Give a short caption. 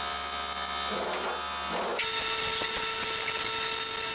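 Steady workshop hum of fans and machinery, its pitch mix shifting abruptly a few times.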